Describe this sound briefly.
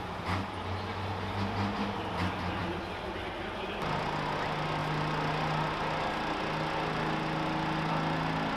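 Pro Stock pulling tractor's turbocharged diesel engine at low revs.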